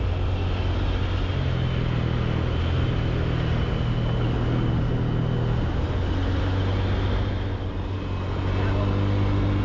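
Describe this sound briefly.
Car engine and road noise heard while driving: a steady low hum that steps up and down in pitch as the speed changes, over constant tyre and wind noise.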